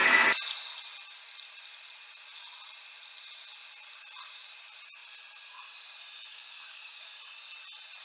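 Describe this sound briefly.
Electric hand mixer beating raw eggs in a bowl.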